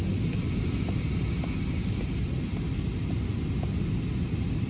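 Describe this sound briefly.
Steady cabin roar inside an Airbus A320-family jet airliner, the engines and the air rushing past the fuselage heard as a deep, even rumble while the aircraft descends toward landing.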